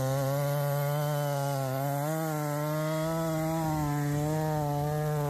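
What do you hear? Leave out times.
Two-stroke chainsaw cutting a felling notch into the base of a fir trunk, running at high revs under load.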